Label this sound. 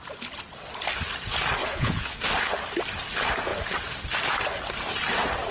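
water splashing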